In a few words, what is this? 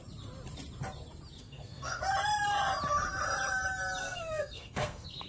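rooster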